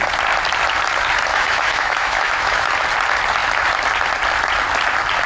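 Audience applauding: dense, even clapping from many hands.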